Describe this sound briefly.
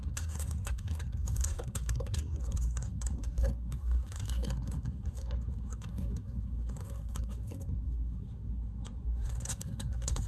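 A knife blade shaving thin flakes off a green Hamam bar soap: dense, crisp scraping crackles in repeated strokes, with a few brief pauses between them.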